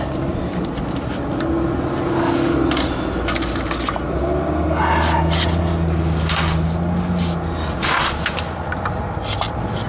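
Clutch pressure plate and disc being worked into place against the flywheel by hand: scattered metal clicks and knocks, the loudest about eight seconds in. A low hum swells in the background through the middle.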